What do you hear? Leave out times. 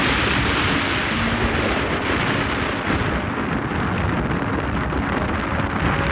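Steady wind rushing over the microphone, with road noise and a vehicle engine running low underneath, while travelling along a paved road.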